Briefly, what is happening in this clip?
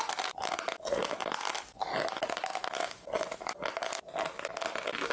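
Close-miked biting and chewing of a block of dry chalk: a dense run of crisp, gritty crunches with a few brief pauses.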